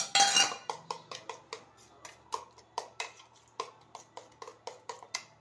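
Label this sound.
spoon and bowl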